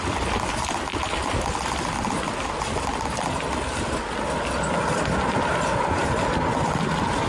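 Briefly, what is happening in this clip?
Bicycle rolling over a rough, gravel-strewn road: steady tyre noise with many irregular knocks and rattles as the wheels hit bumps and loose stones.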